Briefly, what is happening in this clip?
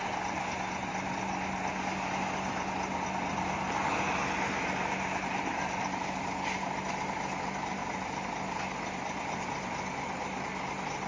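Heavy 12-wheel dump truck's diesel engine running steadily with a constant low hum.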